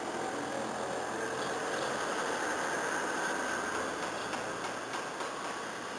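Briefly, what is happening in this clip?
Steam-hauled passenger train running slowly over curved station track, with wheels squealing and a few clicks over rail joints.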